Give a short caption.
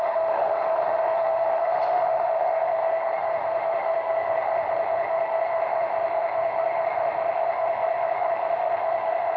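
Sound decoder in an O scale brass SD70 model diesel locomotive playing a steady EMD diesel prime mover sound through the model's small speaker as the locomotive runs along the track.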